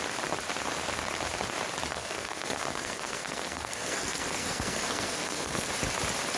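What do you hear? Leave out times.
Heavy rain falling steadily: a dense, even patter with scattered sharper drop hits.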